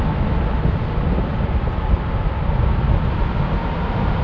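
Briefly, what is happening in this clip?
Airflow buffeting an action camera's microphone during a tandem paraglider flight: a steady, low rushing noise, with a faint thin whistle that wavers slowly in pitch.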